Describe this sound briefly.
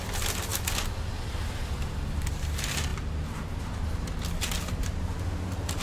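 Short rustles and light clicks, several times, as a gloved hand picks walnut cakes out of a stainless mesh strainer and drops them into a paper bag. A steady low machine hum runs underneath.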